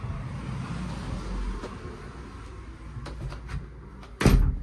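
A uPVC front door is handled and pulled shut, closing with a loud thud about four and a half seconds in, after a few light clicks of the handle. Before the thud there is a steady low rumble.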